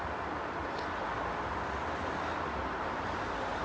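Steady low background rumble of distant city traffic.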